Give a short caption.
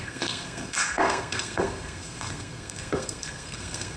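A small broad-axe-shaped metal cleaver chopping vegetables on a wooden cutting board, each stroke a sharp knock of the blade on the wood.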